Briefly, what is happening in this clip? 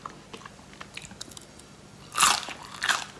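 Crispy potato waffle being bitten and chewed.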